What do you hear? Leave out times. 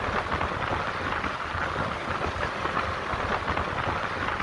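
Steady rush of wind over the microphone of a vehicle moving at speed, with a low rumble underneath.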